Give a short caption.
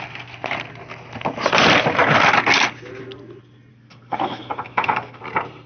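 Cardboard box and clear plastic blister tray of a Hot Wheels five-car pack rustling and crackling as the tray is slid out of its sleeve.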